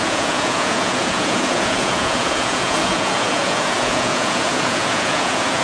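Steady, even hiss of background noise, unchanging throughout, with no distinct event standing out.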